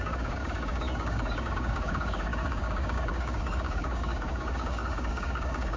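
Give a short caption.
Steady engine running sound with a heavy low rumble, like a diesel pump engine at idle.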